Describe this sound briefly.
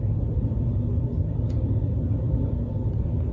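A steady low outdoor rumble with a few faint, short ticks.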